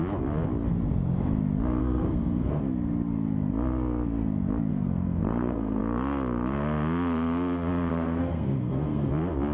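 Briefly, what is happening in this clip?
2016 Yamaha YZ250F's 250 cc four-stroke single-cylinder engine under hard riding, its pitch rising and falling over and over as the throttle is opened and closed through the gears.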